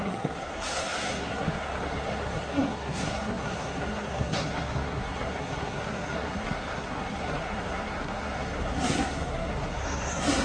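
Concrete mixer truck's diesel engine running steadily while it discharges concrete down the chute, with several short hisses.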